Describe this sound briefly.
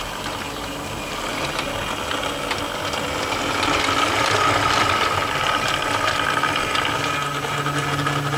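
OO gauge model of the Ivatt 2-6-0 steam locomotive running along Hornby Dublo tinplate track. Its small electric motor, refitted with a five-pole armature, hums steadily, and the wheels click sharply over rail joints and points a few times.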